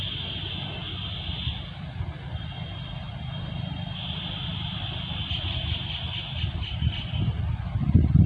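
Wind buffeting the microphone in a low rumble that grows gustier near the end, with a steady high-pitched drone above it that flickers in the second half.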